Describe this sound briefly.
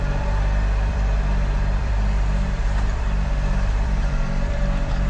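Sany zero-swing excavator's diesel engine running steadily under working load, heard from inside the cab. A thin whine comes and goes over it, and a few sharp clicks stand out.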